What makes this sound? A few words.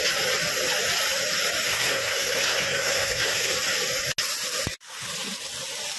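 frying food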